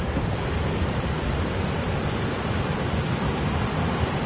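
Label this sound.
waterfall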